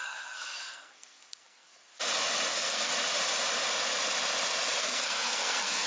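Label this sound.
river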